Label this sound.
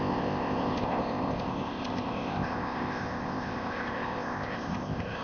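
gas torch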